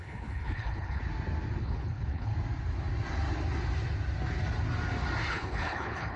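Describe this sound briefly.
A passing train rattling along.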